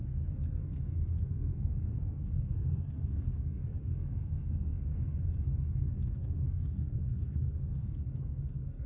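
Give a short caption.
Road and engine rumble inside a car driving on a snow-covered street.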